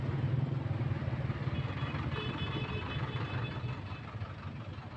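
Motor scooter engine running steadily at low speed in road traffic, a low drone. A brief high whine comes in about two seconds in and lasts about a second and a half.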